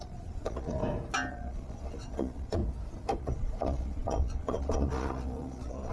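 Irregular metal clinks and knocks of tools and the suspension arm being handled while a Maruti 800 suspension arm is fitted; one clink about a second in rings briefly.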